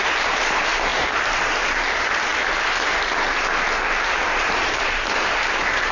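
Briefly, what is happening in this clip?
Audience applauding.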